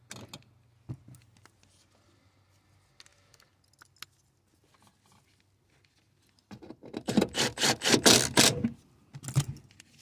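Seatbelt webbing being pulled through its retractor, with the metal latch plate rattling. After a few faint clicks, a loud run of rapid scraping and clicking starts about six and a half seconds in and lasts about three seconds, followed by a few shorter bursts.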